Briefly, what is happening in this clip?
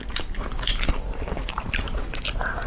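Close-miked eating: a person biting and chewing braised food, with a continuous run of sharp, irregular crunches.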